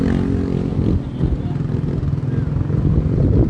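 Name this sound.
motorcycle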